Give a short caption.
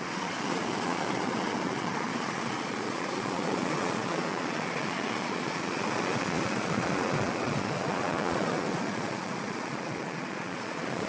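Surf washing onto a beach, a steady rush of noise that swells and eases gently, with wind buffeting the microphone.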